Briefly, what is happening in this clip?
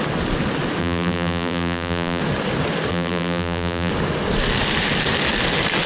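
Gnocchi, smoked sausage and mushrooms sizzling in a pan over a gas-fed Trangia burner.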